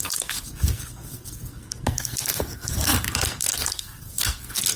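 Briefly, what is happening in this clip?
Plastic shrink-wrap on a toy blind-box tub being slit with a folding knife and peeled off, crinkling and tearing.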